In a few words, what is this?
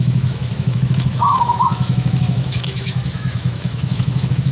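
rooster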